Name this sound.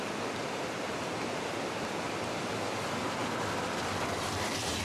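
river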